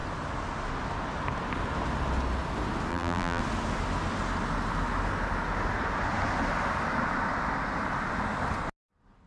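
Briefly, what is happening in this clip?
Steady city street traffic: vehicles passing, with a low engine hum under continuous road noise.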